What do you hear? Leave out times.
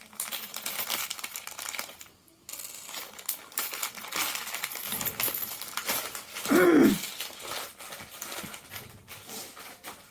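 Small clear plastic bags of metal snaps crinkling and rustling in irregular spells as they are handled and snaps are picked out, with small clicks.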